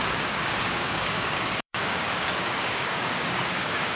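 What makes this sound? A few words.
rain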